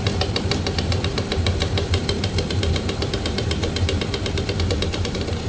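Eggs boiling in a stainless-steel saucepan, rattling against the bottom of the pan in rapid, regular ticks that fade out near the end, over a steady low hum.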